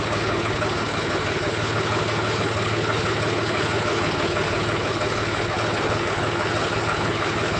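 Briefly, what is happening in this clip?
Case International combine's diesel engine running at a steady pitch as the machine drives slowly up with its corn head attached.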